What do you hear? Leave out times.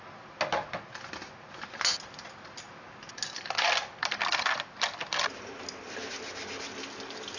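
Water running from a kitchen tap into a steel sink as a mat is rinsed and rubbed under it.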